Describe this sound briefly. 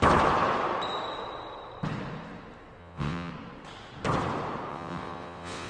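Four-wall handball in play: a hard rubber handball is slapped by hand and smacks off the court's walls and floor, each hit ringing with a long echo in the enclosed court. About a dozen hits come at irregular intervals.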